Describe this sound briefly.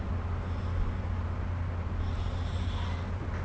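Steady low background hum, with the soft scrape of brush strokes.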